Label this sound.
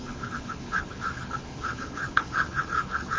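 pencil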